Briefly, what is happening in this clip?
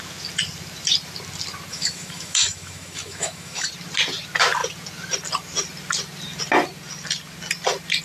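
Close-up eating sounds of two people eating rice and chicken with their hands: chewing with frequent irregular wet smacks and clicks, a few much louder than the rest, over a faint steady low hum.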